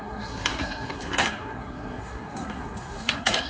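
Hands gripping and swinging along playground metal monkey bars: several sharp clicks and knocks from the bars, over a steady low rumble.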